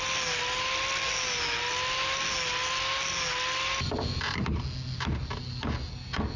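Handheld electric sander running on a wooden rail, a steady hiss with a motor whine that wavers in pitch as it is pressed. About three and a half seconds in it gives way to about eight sharp hammer blows, roughly two a second, on the carved wooden scroll being fitted to the rail.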